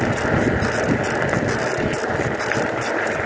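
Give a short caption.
Bicycle riding along a street: steady rush of tyres rolling on pavement and air moving past.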